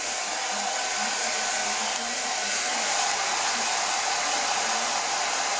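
Hair dryer running steadily at close range, a continuous rushing blow of air, drying a rain-soaked barn owl's feathers.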